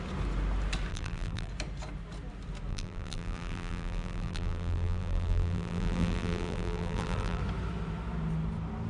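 Small clicks and rattles of plastic connectors and a compressor terminal cover being handled, over a steady low rumble.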